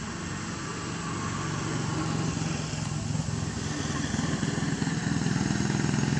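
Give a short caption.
A motor vehicle engine running.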